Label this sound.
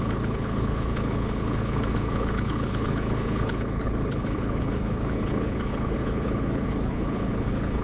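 motorcycle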